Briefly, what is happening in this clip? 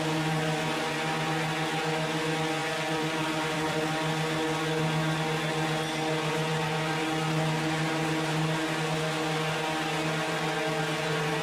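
Multirotor drone hovering, its spinning propellers giving a steady, even hum of several held pitches.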